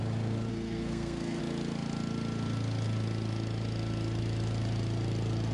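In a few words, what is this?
lawn mower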